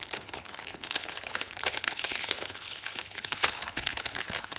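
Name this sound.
plastic bag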